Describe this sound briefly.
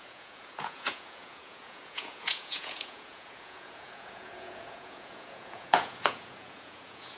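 Bagged and boarded comic books being picked up and laid down one by one: short crinkles and slaps of the plastic sleeves, coming in four or so quick clusters.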